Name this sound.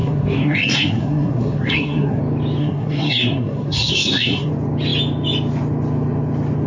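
budgerigar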